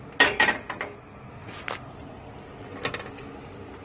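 Frying pan being moved on a gas stove's metal grate: a quick cluster of clanks and knocks about half a second in, then single knocks near two seconds and three seconds.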